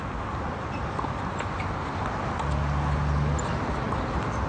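Tennis ball being hit back and forth on a hard court: a string of sharp racket strikes and bounces, the loudest a little past halfway. A brief low hum sits under the knocks for about a second from just past halfway.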